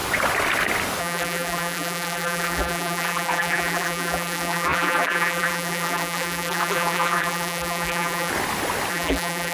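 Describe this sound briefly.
Hooked wels catfish splashing and thrashing at the water surface, in a few short splashes.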